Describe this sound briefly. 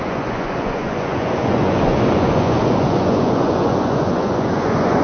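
Ocean surf breaking on a sandy beach: a continuous rushing wash of waves that swells louder as each set of breakers comes in and eases off between them.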